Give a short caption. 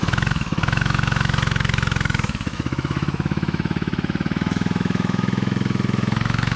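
Coleman CC100X mini bike's 99cc single-cylinder four-stroke engine running under way, its speed rising and falling as it is ridden.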